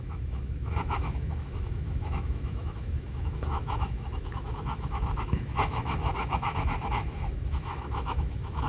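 Pencil lead scratching on sketchbook paper in short runs of quick strokes, drawing small wheels.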